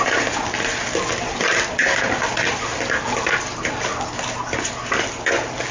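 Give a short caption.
A spoon clinking and scraping irregularly against a cut-glass mixing bowl as oats, mashed banana and peanut butter are stirred together.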